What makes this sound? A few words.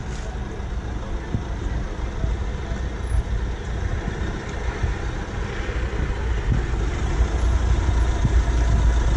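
vehicle engine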